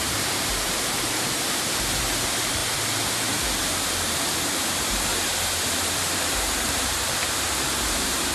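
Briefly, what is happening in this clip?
Multnomah Falls, a tall two-tiered waterfall, rushing steadily: an even noise of falling water with no change throughout.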